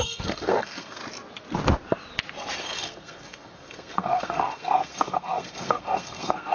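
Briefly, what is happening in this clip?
A heavy stone roller knocks against a stone grinding slab (shil-nora) a couple of times.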